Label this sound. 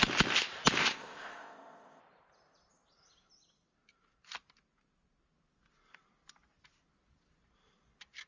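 rifle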